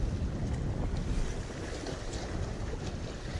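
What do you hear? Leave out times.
Wind buffeting the microphone over small waves washing and splashing against the rocks of a jetty.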